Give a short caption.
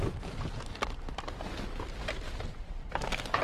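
Trash in a dumpster being rummaged through: irregular crackling and rustling with scattered sharp knocks.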